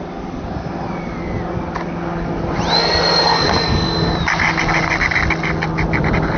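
The twin 80 mm electric ducted fans of a Freewing A-10 RC jet whining high on landing approach, a knock as it touches down, and the whine cutting off about a second and a half later with a louder knock. A fast, even rattle follows as the wheels roll along the runway.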